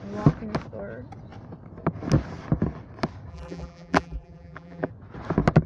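Handling noise from a phone camera being carried: irregular sharp clicks and knocks with rustling, thickest in a quick cluster near the end, and faint muffled voices underneath.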